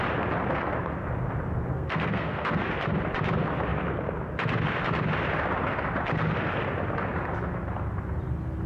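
Ammunition cooking off in a burning T-72 tank's turret: a loud, continuous rushing, crackling noise that surges suddenly about two seconds in, again near the middle, and just before the end.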